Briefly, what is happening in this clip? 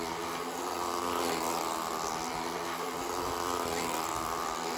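Tether car's small two-stroke model engine running flat out as the car circles the centre pole.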